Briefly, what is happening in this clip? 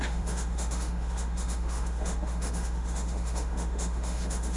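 Handwriting on a large sheet of paper pinned to a wall.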